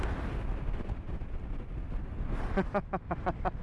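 A person laughing in a quick run of short bursts near the end, over a steady low rumble.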